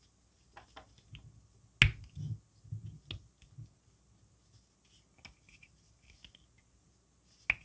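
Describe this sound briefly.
Small plastic model-car wheel parts handled and pressed together by hand.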